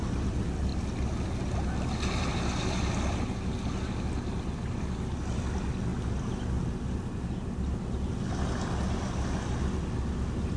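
Harbour shore ambience: a steady low rumble, with small waves washing over the rocks in two brief swells of hiss, and one short low bump near the end.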